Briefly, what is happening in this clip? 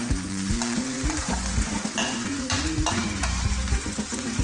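Rice and vegetables sizzling steadily in butter in a non-stick frying pan while cooked rice is added and stirred in with a spatula. A few sharp utensil clicks against the pan and plate come through.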